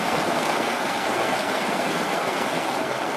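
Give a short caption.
Steady rush of a flowing mountain river.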